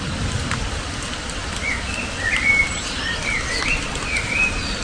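Birds chirping, a string of short calls with quick rises and falls in pitch from about two seconds in, over a steady low outdoor rumble and scattered faint ticks.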